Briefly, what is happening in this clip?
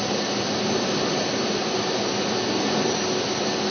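Steady, loud running of shop machinery: an even mechanical noise with several constant hum tones and no breaks or changes.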